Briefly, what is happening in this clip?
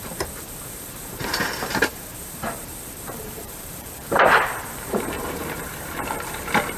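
Scattered knocks, clanks and scuffs as a chainsaw mill is handled and pulled back along the log, with the chainsaw not running.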